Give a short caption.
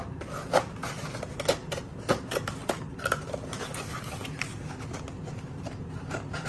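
Light handling sounds of a small paper box of washi tape rolls being handled and closed on a stone countertop: scattered soft clicks, taps and rubs of paper against paper.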